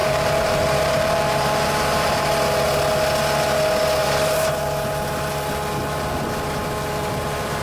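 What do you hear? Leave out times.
Compact tractor engine driving a WoodMaxx FM-78H PTO flail mower fitted with Y-blades, its rotor spinning as it cuts grass.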